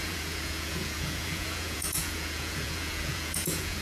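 Computer mouse button clicked twice, about two seconds in and again a second and a half later; each click is a quick double snap. A steady faint low hum runs under the clicks.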